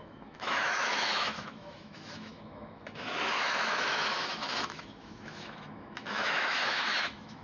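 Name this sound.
knife cutting paper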